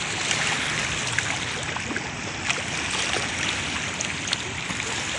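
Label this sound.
river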